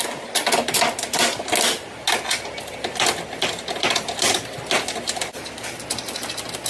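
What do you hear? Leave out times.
Ratchet wrench with a 12 mm socket clicking as it turns a bonnet hinge bolt, in quick runs of clicks that thin out to single clicks.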